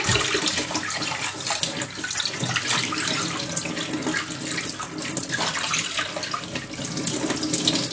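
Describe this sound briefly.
Kitchen tap running into a bowl in a stainless steel sink, with water splashing as pieces of smoked turkey are rubbed and rinsed by hand.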